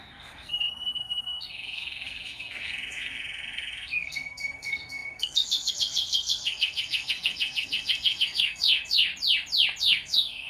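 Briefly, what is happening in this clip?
Zebra finch × owl finch hybrid chick, 19 days old, giving hand-feeding begging calls.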